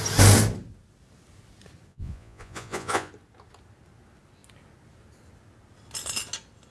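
Cordless drill briefly driving a screw into the metal mounting plate, the loudest sound, stopping after about a second. Then scattered metal clicks and clinks as the chandelier's chain is hooked onto the ceiling bracket, most of them near the end.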